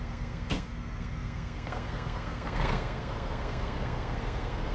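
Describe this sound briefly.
Dump truck's diesel engine running steadily, with a few sharp clicks and knocks over it.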